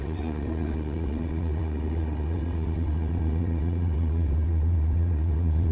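Indian Railways passenger coaches rolling past close by at speed: a steady, loud low rumble of wheels on rail that grows slightly louder.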